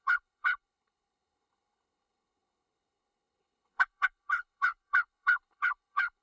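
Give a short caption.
Diaphragm mouth turkey call blown in a run of hen yelps.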